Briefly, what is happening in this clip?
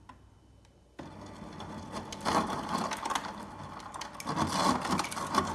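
Refrigerator door ice dispenser running, its motor turning while ice clatters rapidly into a cup.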